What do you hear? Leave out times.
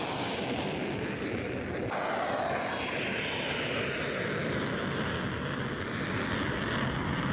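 F-22 Raptor fighter jets' twin Pratt & Whitney F119 turbofans at takeoff power as the jets roll and climb out, a loud, steady roar.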